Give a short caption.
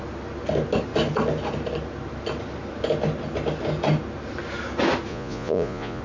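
Chisel working wood by hand: a string of short, irregular scrapes and taps.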